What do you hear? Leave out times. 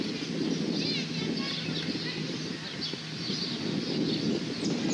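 Outdoor ambience of birds chirping and singing over a steady low background noise.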